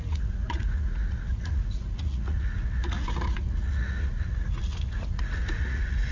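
Hard plastic bubble-solution bottles being handled, lifted off a metal store shelf and set down on the floor: scattered clicks and knocks over a steady low hum.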